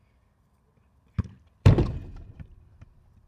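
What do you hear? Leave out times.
A football being kicked: a sharp knock.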